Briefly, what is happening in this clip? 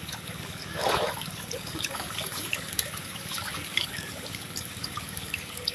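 A crowd of hybrid magur catfish thrashing and feeding at a pond's surface: a steady faint watery splashing and trickling, peppered with many small pops and slurps.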